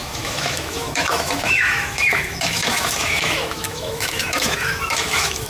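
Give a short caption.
A ladle stirring soup in a large aluminium pot, knocking and scraping against the pot's side in irregular clinks.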